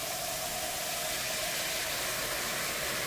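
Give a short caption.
Liquid nitrogen boiling off in copper LN2 pots as it is poured in.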